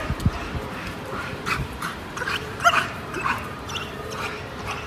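German shepherd whining with short high-pitched yips now and then.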